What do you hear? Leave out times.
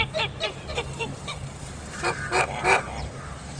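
Flock of domestic geese honking.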